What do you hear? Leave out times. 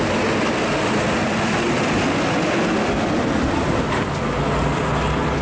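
Fuel tanker truck driving on a road: steady engine rumble and road noise.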